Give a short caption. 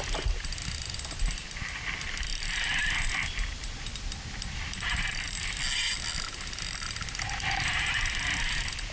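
Harbour water slapping and lapping against a jet ski's hull, with wind rumbling on the microphone.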